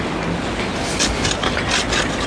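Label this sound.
spade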